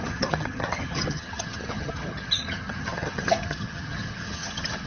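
Scattered light knocks, taps and scrabbling as young monkeys move about and handle watermelon rind in a plastic basin, with a sharper click about two and a half seconds in. A faint steady hum runs underneath.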